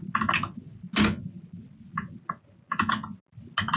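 Computer keyboard keystrokes in short, irregular runs of typing, with one louder key press about a second in.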